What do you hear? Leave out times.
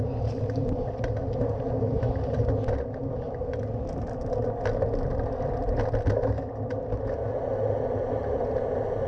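Riding noise picked up by a camera mounted on a moving bicycle: a steady rumble of tyres on the road and vibration, with frequent small clicks and rattles from bumps.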